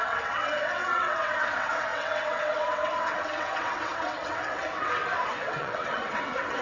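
Several voices talking over one another, without clear words, on an old home-video recording played back from a TV.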